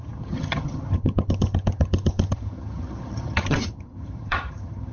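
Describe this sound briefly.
A plastic stick scraping and crumbling pressed eyeshadow in a plastic palette, in repeated scratchy strokes with occasional sharp knocks.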